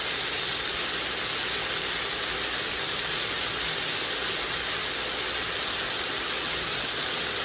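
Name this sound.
frying food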